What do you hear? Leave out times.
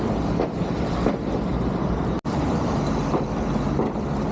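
Heavy road traffic passing close by: a dense, steady rumble of vehicle engines and tyre noise.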